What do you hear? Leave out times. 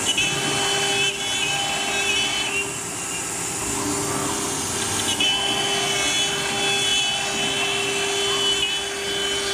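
CNC router spindle running steadily at a constant whine while its bit cuts MDF, with the rough hiss of the cut.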